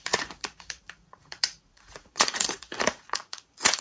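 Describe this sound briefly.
Toy packaging being handled and opened: plastic and cardboard crinkling and tearing.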